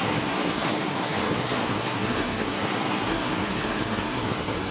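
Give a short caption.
Whitewater rapids of the Cache la Poudre River rushing over boulders, a steady loud rush of water.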